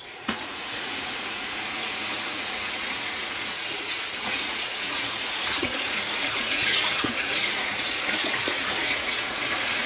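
Franke Olympus kitchen mixer tap turned on: a short click about three-quarters of half a second in, then water running steadily from the spout into the stainless steel sink. The tap is being run to test its base for leaks after new O-rings were fitted.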